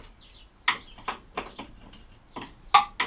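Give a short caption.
Hand scraping and rubbing on the bare ribbed steel load floor of a stripped Ford Transit van.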